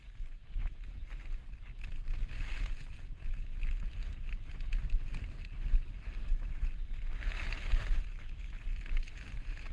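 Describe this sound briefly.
Skis hissing and scraping over packed snow.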